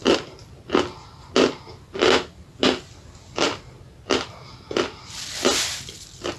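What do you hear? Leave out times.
Close-up biting and chewing of a dry, crumbly chunk of edible clay.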